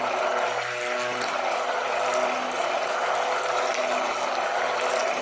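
Electric hand mixer running steadily on low, its beaters submerged in raw cold process soap batter of oils and lye solution, mixing it to trace. The motor tone shifts briefly about a second in.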